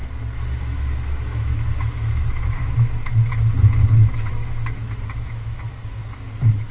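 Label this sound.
off-road vehicle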